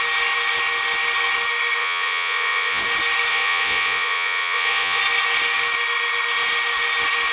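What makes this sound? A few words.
blade sharpener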